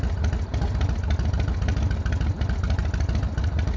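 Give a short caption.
Big Dog Ridgeback chopper's carbureted 117 cubic inch S&S V-twin running through a Supertrapp exhaust, idling steadily with a rapid, even pulse of exhaust beats.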